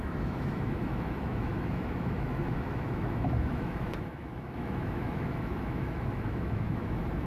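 Road and engine noise heard inside a car's cabin while driving along a motorway: a steady low rumble. A single light click about four seconds in.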